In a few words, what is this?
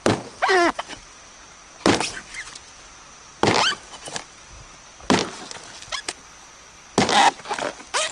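wood chopping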